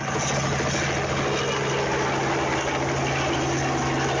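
Light helicopter flying low, its rotor and engine loud and steady with a deep constant hum; the sound starts abruptly about a third of half a second in.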